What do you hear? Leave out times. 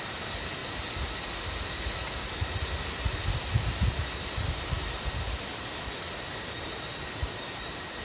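Steady, high-pitched drone of forest insects, unbroken throughout, over a hiss of leaves and air.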